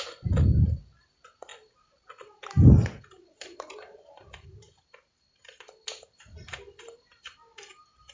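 Handling noise from a small black flashlight being turned over and twisted apart in the hands: scattered small clicks and taps, with a dull thump about half a second in and another about two and a half seconds in.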